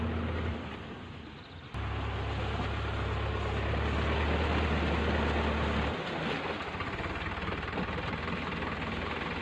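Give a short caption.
Powertrac Euro 55 tractor's diesel engine running steadily under load while it drives a rotavator through wet paddy mud, with the churn and splash of the blades and tyres in the mud.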